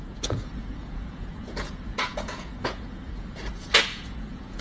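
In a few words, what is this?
objects handled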